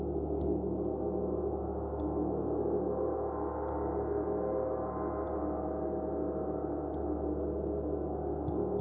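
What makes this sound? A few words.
gong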